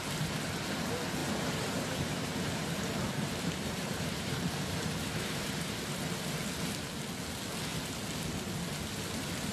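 Muddy flash-flood water rushing steadily down a gravel channel, a continuous heavy torrent carrying mud and stones.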